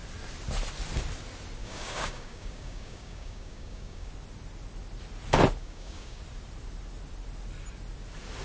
clothes thrown on wooden floor. Zoom H6n and sennheiser mkh 60